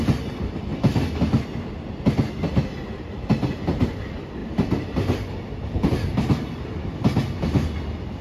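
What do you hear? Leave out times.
Long freight train of container wagons passing close at speed: a steady rumble with wheels clattering in a repeating rhythm over the rail joints.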